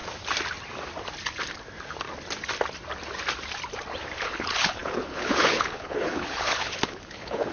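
A person wading on foot through shallow floodwater and thick mud: irregular sloshing, splashing steps as each foot is pulled out of the mud, the loudest about two-thirds of the way through.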